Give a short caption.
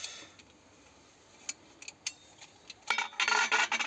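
Steel hand tools clinking on a truck engine: a home-welded L-shaped wrench is fitted onto a thread tap. A short scrape and a few light ticks.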